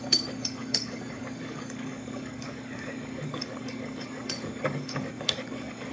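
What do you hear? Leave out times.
A plastic stick stirring a thick, wet slime mixture in a plastic bowl, with scattered light clicks and taps of the stick against the bowl over a faint steady hum.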